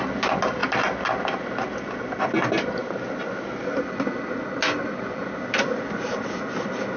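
Scattered sharp clicks and light knocks as a USB mouse plug is pulled out and pushed into a desktop PC's front USB 3.0 port and the mouse is handled, with the loudest click about four and a half seconds in. A faint steady hum of the running computer lies beneath.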